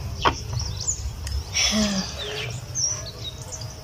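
Kale leaves being handled in a plastic basin of water, with light rustling and a faint splash about two seconds in. Birds chirp faintly over a low steady rumble.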